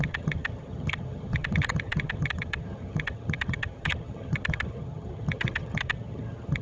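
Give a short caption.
Smartphone on-screen keyboard typing.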